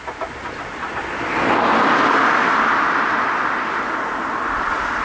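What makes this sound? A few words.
train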